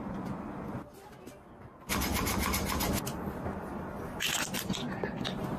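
Close-up baking prep sounds: about two seconds in, a second of loud crackly scraping, then sharp ticks and clinks a little after four seconds in as sugar and salt are tipped from a small glass into a glass bowl of flour. After that comes the soft, steady rubbing of a gloved hand working butter into the flour.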